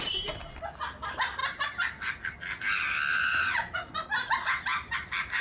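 Voices laughing and calling out, with a held high-pitched cry lasting about a second, a little past the middle.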